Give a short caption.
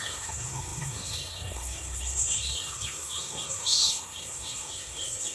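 Birds chirping, with rapid trills and short upswept calls repeating throughout, over a steady high insect buzz and a low rumble.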